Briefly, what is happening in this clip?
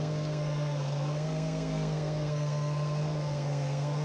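Stihl two-stroke chainsaw running at high revs while cutting a vertical kerf about 2 inches deep into the ends of the cabin's wall logs.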